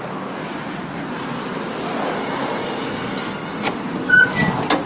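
A 1980 Pontiac Trans Am's trunk lid being unlatched and opened: a few light clicks, a short squeak and one sharp clack about four and a half seconds in, over a steady background hiss.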